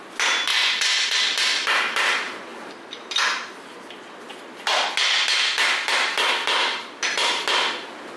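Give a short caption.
A mallet tapping the main bearing caps down into their seats on a 440 Mopar big-block.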